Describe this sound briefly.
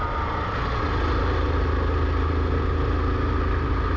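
A vehicle's engine running while driving, its pitch drifting up and down with road speed over a deep low rumble.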